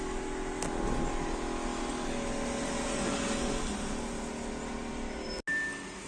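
Steady road and traffic noise heard from inside a moving electric bus at night, with the hum of passing vehicles and a sharp click about half a second in. Near the end it cuts to quieter surroundings with a short high beep.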